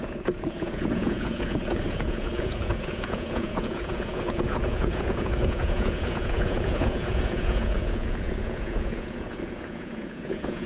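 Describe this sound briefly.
Mountain bike descending a rocky trail of loose volcanic rock: tyres grinding and rattling over the stones, with many small knocks from the bike and a steady hum underneath.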